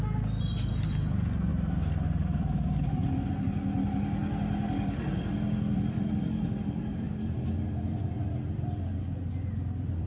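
A motor vehicle's engine running with a low, steady hum. It grows louder about one and a half to two and a half seconds in, then slowly fades.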